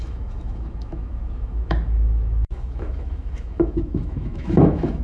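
Light clicks and handling knocks as the amplifier board and wooden back panel of a speaker cabinet are fitted, with one sharper wooden knock near the end as the panel is pushed into the cabinet. A low steady hum runs underneath.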